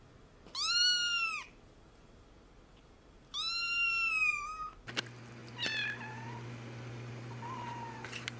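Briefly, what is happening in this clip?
Kittens meowing.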